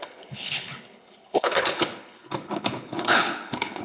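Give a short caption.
Handling a hard plastic clock case.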